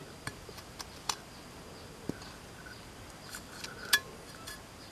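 Potting soil being scattered into a plastic cup around an onion bulb and pressed down by hand: faint scattered ticks and rustles of soil and plastic. Near the end come two louder knocks.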